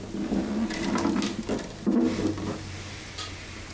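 An early-1960s Hagstrom acoustic guitar being handled and turned over on a carpet-covered bench: rubbing and small knocks of the wooden body, with one louder knock about two seconds in.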